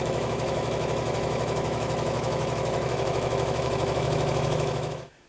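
Computerised domestic sewing machine running at a steady speed, its needle making rapid, even strokes as it quilts a line through fabric and wadding with a lengthened 3 mm stitch. The sound cuts off suddenly near the end.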